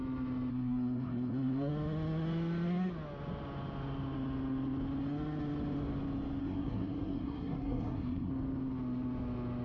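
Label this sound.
dirt bike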